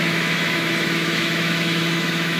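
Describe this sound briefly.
Self-propelled crop sprayer's diesel engine running steadily as it drives across a field spraying: a low, even hum over a broad hiss, slowly getting quieter as it moves away.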